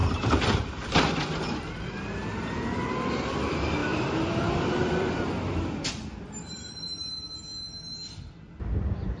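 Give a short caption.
CNG Peterbilt automated side-loader garbage truck emptying a recycling cart.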